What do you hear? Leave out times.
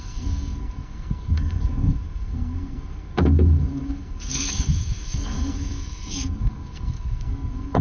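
Gloved hands handling and wiping greasy winch parts on a plastic-covered work surface: rubbing and rustling with the odd sharp click of metal parts.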